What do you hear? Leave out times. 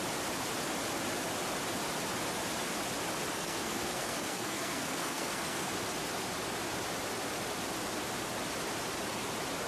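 Small spring-fed waterfall splashing into a rock pool: a steady rush of falling water.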